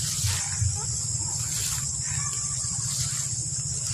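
Steady, faint high-pitched insect chorus over a low rumble, with a couple of soft thumps in the first second.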